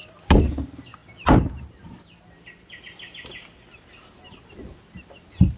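Large knife chopping through a big fish on a wooden chopping block: three sharp chops, two about a second apart near the start and one near the end.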